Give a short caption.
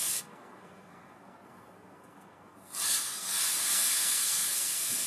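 Hot steel cleaver blade quenched in a water trough, hissing in two bursts.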